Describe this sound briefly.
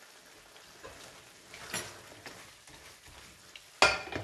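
Silicone spatula stirring and scraping thick bolognese sauce in a frying pan, with a faint sizzle from the hot sauce.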